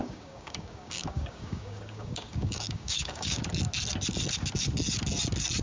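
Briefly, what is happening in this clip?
Hand socket ratchet clicking as a condenser fan bolt is undone: a few single clicks and knocks.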